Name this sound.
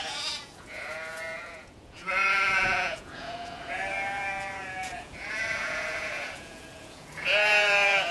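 sheep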